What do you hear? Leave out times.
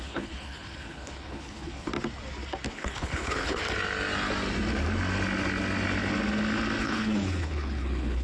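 Riding an Arora scooter in traffic: a steady low rumble of engine and wind with road noise, broken by a few sharp knocks.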